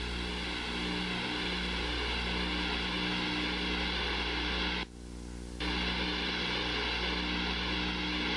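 Jet aircraft engines at high power as a carrier jet goes around after a wave-off, a steady, loud noise with a short dip about five seconds in.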